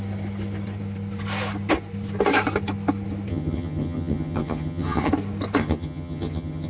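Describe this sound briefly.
A steady low electrical hum with scattered light clicks and metallic knocks from handling objects on a workbench. The knocks come in small clusters.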